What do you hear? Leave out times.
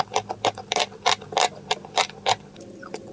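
Close-up mouth crunching and chewing a dry, crumbly grey chunk, with many sharp crisp crunches.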